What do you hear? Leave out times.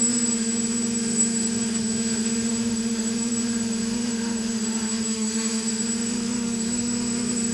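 Quadcopter's electric motors and propellers running, heard from its onboard camera: a steady buzzing hum whose pitch lifts briefly a few times as the throttle changes, with a thin high-pitched whine throughout.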